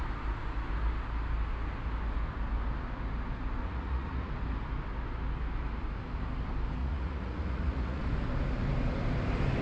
essen, berne street, traffic
At the Berne street on a small green island - Traffic passing by from both directions.
Projekt - Klangpromenade Essen - topographic field recordings and social ambiences
Essen, Germany, 8 June 2011, ~22:00